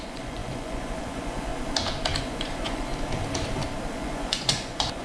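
Computer keyboard keys being typed in short bursts of clicks with pauses between them, over a steady low background hum.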